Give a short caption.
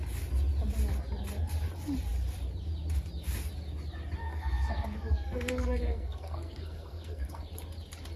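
Chickens clucking on and off, over a steady low rumble.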